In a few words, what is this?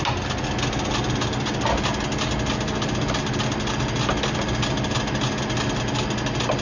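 spatula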